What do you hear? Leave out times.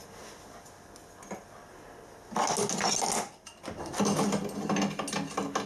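Metal clinks and rattles of a copper pipe with a brass compression nut and olive being handled and fitted to a steam engine's exhaust fitting.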